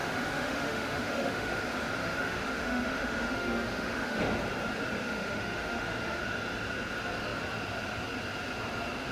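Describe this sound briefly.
Mexico City Metro train pulling into the station and slowing toward a stop, with a steady rumble and a faint whine.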